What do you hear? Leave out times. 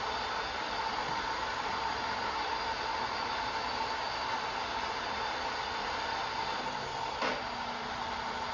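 Rockwell 24-inch geared-head drill press running free with no workpiece, its motor and gearhead giving a steady mechanical hum.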